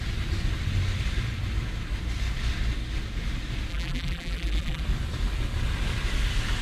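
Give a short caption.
Car driving on a road covered with hail and slush, heard from inside the cabin: a steady low rumble of engine and tyres.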